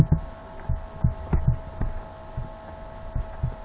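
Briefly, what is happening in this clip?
A steady hum runs through.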